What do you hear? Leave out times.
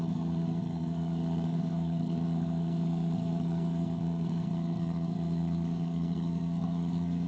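MH-1 helicopter's engine and main rotor running at a steady high RPM, held steady for blade tracking.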